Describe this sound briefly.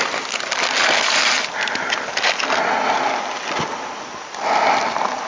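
Footsteps and scattered clicks and rustles on a dry dirt walking track through heath.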